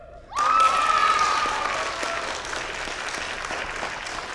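Audience bursts into applause and cheering about half a second in, with a whoop near the start, loudest at first and then settling into steady clapping.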